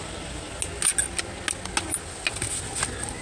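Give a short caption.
Sharp, separate clicks and snaps of steel pliers working copper wire ends that stick out of a plastic TV remote's casing, with light plastic handling knocks.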